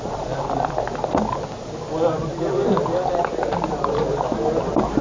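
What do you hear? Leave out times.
Murmur of background voices.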